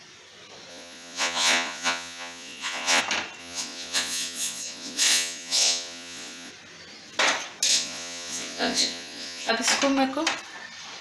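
A metal spoon clinking and scraping against the rim of a non-stick pan as lumps of mawa are knocked off it. It makes a string of sharp clinks, and the loudest two come about five and five and a half seconds in.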